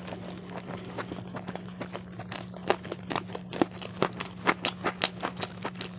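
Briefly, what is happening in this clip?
Close-miked hand-eating: fingers mixing rice with dal and fried okra bhujia on a plate, and chewing, making many small clicks and wet smacks.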